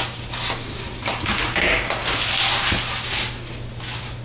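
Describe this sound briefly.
Protective packing being pulled off a new bicycle frame: irregular rustling and crinkling of paper and plastic wrap, with a few sharp clicks and snaps along the way.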